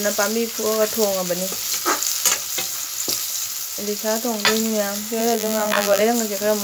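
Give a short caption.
Fish pieces and onion frying in hot oil in an iron wok, a steady sizzle broken by many short clicks and scrapes of a ladle stirring against the pan.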